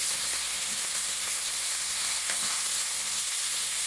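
Chicken cutlets sizzling steadily as they pan-fry in a stainless steel pan, with a few faint clicks of metal tongs turning the pieces.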